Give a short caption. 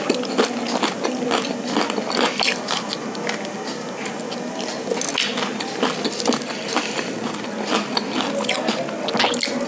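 A person chewing crispy fried gobi 65 (battered cauliflower) close to the microphone, with many irregular sharp crunches over the chewing.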